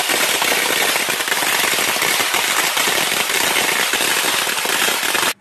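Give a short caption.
Firecrackers on the ground going off in a dense, rapid crackle of pops.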